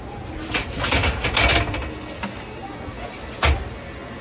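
Sharp knocks and clanks on a black steel shelving rack being handled and fitted together: a quick run of them in the first half, then a single loud knock about three and a half seconds in.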